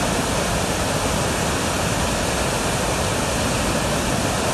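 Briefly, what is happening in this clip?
Large waterfall in flood, a wide fall of muddy brown water crashing onto rocks: loud, steady rushing water with no let-up.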